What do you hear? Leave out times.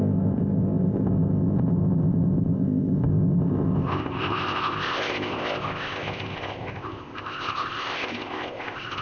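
Film soundtrack of an artillery bombardment: continuous rumbling shellfire.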